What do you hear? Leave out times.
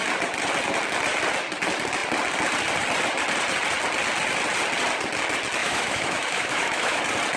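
A long string of Chinese firecrackers going off in an unbroken, rapid crackle of bangs, steady and loud throughout as the string burns along its length.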